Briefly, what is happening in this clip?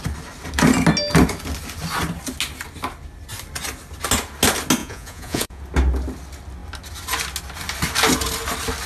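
Scattered knocks, clinks and rustling from unpacking a raclette grill: its stone slab and metal grill parts are handled, lifted out of a cardboard box and set down on a wooden table.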